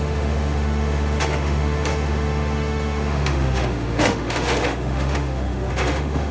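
Case 851EX backhoe loader's diesel engine running steadily while the backhoe digs. Sharp metallic knocks and scrapes come from the bucket and arm working through mud and stones, several in the second half, the loudest just before four and a half seconds in.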